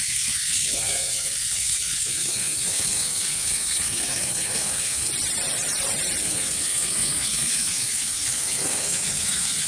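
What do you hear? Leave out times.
Plasma torch of a portable CNC plasma cutter cutting through metal plate: a steady, loud, high-pitched hiss.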